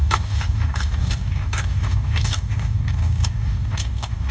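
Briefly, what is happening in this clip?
Close-up mouth sounds of a person eating a hamburger: chewing with many small wet clicks and lip smacks throughout. Underneath runs a steady low rumble.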